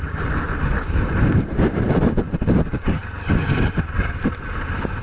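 Wind rushing over the microphone on a motorcycle ride, over the low rumble of a Honda SP125 being ridden.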